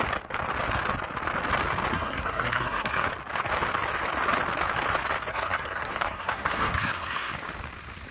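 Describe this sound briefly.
Rushing wind and road noise from a moving car, the wind buffeting the microphone.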